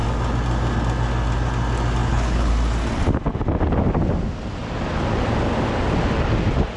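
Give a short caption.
2005 Tempstar Performance 12 SEER heat pump outdoor unit running in cool mode: a steady compressor hum under the rush of the condenser fan.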